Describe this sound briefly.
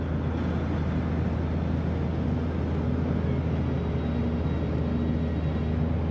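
Caterpillar diesel engines of a slow-moving multi-axle heavy-haul rig, with one Cat in the tractor and one in the rear booster unit, running at a steady drone as the rig passes.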